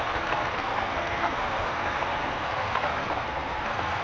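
Steady rain falling, an even hiss with no pauses or breaks.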